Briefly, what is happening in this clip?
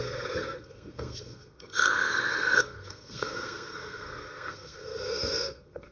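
A man breathing heavily, several long noisy breaths in and out as he catches his breath.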